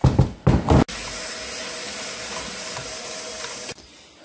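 Three heavy metal clunks in the first second as the Ford 8N hydraulic lift cover and its lift arm are turned over on the workbench. They are followed by about three seconds of steady hiss with a faint hum, which stops abruptly.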